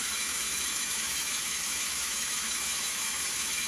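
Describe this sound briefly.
Stone bead milling machine running, a batch of rough stone beads grinding round in its wet drum with a steady, dense hiss.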